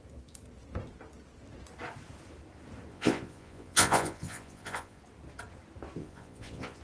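Iron ring handle and latch of a wooden door clanking and rattling: a few light clicks, a sharp clack about three seconds in, then the loudest burst of rattling about a second later, followed by lighter clicks.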